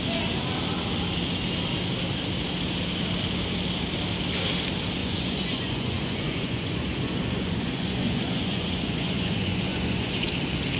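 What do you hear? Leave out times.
Steady outdoor street ambience: a continuous low hum under an even hiss, with faint voices of passers-by.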